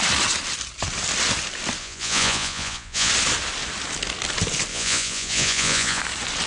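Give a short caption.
Rummaging through trash by hand: plastic bags and packaging rustling and crinkling, with irregular knocks and clatters of items being shifted.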